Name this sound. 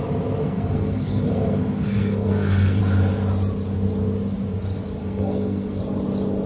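bird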